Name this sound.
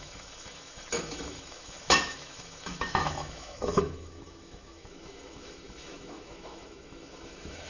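frying food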